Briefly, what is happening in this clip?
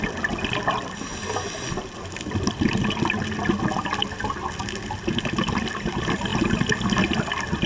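Scuba diver breathing through a regulator underwater.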